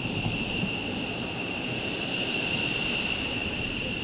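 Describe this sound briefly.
F-15 fighter jets' engines running at taxi power some distance off.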